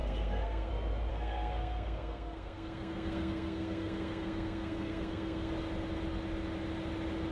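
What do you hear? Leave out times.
V/Line N class diesel-electric locomotive's EMD V12 two-stroke diesel running, a loud steady hum with a constant tone.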